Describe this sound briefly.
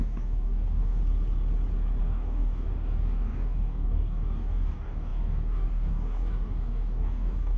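Pickup truck's engine and tyres droning steadily, heard from inside the cab while driving on a snow-covered road, with two brief dips in level.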